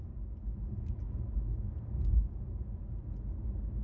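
Steady low rumble of a car's engine and tyres on the road, heard from inside the cabin while driving, with a couple of faint clicks.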